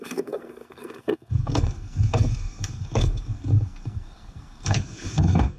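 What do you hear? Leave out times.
Small clicks and rattles of cable ends and tools being handled as wires are fastened into the terminals of an MPPT solar charge controller.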